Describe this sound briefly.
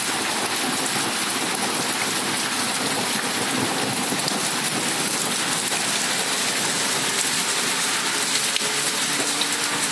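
Heavy rain falling steadily and hitting hard surfaces such as a car roof and road in an even, loud patter.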